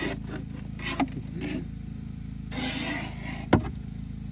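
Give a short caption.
Wet clay being scraped off the flights of a steel well-drilling auger with a hand scraper.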